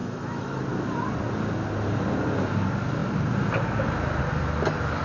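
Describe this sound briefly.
A motor vehicle's engine running.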